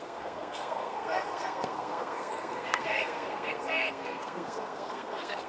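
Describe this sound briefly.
Football players shouting to one another on the pitch during play, over a steady open-air hiss.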